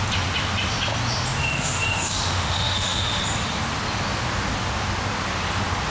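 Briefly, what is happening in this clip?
Outdoor field ambience: a steady hiss with scattered short bird chirps and a faint low hum now and then.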